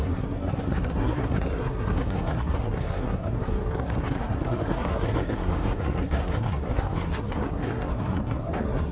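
Wind rushing and buffeting over the microphone of a motorcycle being ridden along a road, with the engine running steadily underneath.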